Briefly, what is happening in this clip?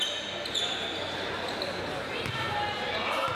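A basketball bouncing on a gym floor a few times during live play.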